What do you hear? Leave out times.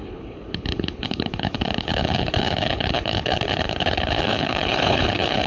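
Ground firework fountains spraying sparks.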